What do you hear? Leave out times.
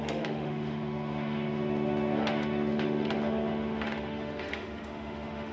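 A motor running with a steady, even hum, with a few faint clicks over it.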